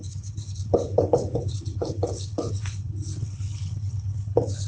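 Marker pen writing on a whiteboard: a run of short, faint strokes, bunched in the first half and a few more near the end, over a low steady hum.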